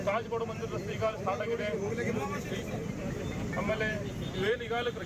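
A man speaking in Kannada, with a low, steady rumble of road traffic underneath.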